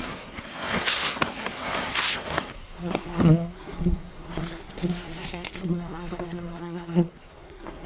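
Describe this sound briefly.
Irregular scraping and rustling noises.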